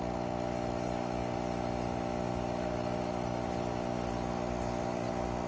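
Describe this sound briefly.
A few light handling clicks.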